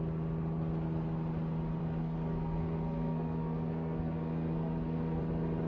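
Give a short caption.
Big-rig diesel engine running steadily at close range: a loud, even drone that holds one pitch throughout, with no revving.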